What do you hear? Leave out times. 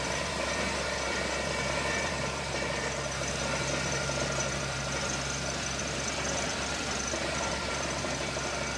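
Borewell drilling rig's engine running steadily at a constant pitch, with water gushing out of the borehole. The rig has struck a heavy water flow, about 4 inches.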